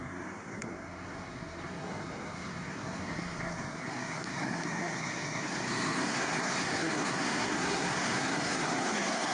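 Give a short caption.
A 4x4 off-road vehicle's engine running as it wades through deep water toward the listener, growing steadily louder.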